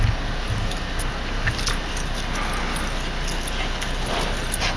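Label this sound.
dog tags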